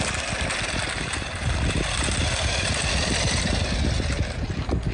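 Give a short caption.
Rhybor electric remote-control car driving on rough asphalt.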